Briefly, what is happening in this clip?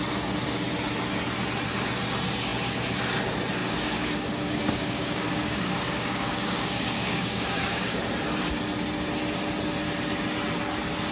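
Upholstery extraction machine running steadily: its vacuum motor hums while a clear-headed upholstery wand is drawn across the fabric of a chair.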